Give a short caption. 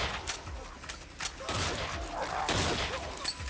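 Film action-scene soundtrack: repeated gunshots, among them lever-action rifle fire, with shouting voices in between.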